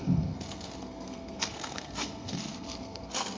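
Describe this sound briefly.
Thin sheet of gold nail transfer foil crinkling faintly as fingers press it onto a nail tip and peel it away: a scatter of small crackles.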